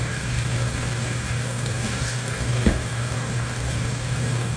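Instant noodles and jjajang sauce sizzling in melted butter in a frying pan, over a steady low hum. A soft knock sounds about three seconds in.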